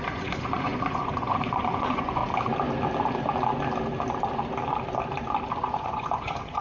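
Keurig single-serve coffee maker brewing into a mug: hot water and coffee gurgling and sputtering out of the spout in a dense run of irregular crackles, thinning out near the end.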